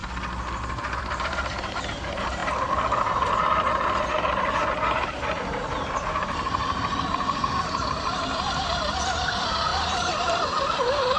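A 1/10 scale RC crawler's electric motor whining as the truck drives through a shallow stream, its pitch wavering with the throttle and growing more prominent near the end, over the steady splash and rush of the water.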